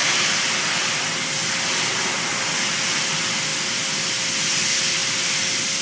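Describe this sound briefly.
Steady hiss of air escaping from a motorcycle tire while it is handled.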